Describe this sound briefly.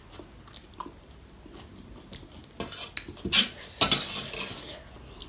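Steel spoon scraping and clinking on a steel plate while scooping up chole gravy, in irregular strokes with short pauses between.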